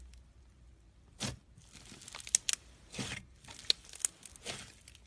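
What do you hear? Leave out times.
Foamy slime being squeezed, stretched and pulled apart by hand, with coffee powder worked into it: irregular sticky tearing and crackling.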